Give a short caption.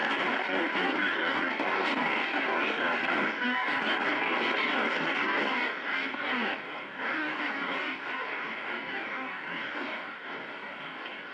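CB radio receiver audio: a distant station's voice coming in garbled and unintelligible under heavy static and overlapping signals.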